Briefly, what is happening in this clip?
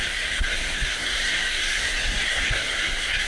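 Fat-tyre mountain bike riding over a packed-snow trail: a steady rumble and hiss of tyres and drivetrain.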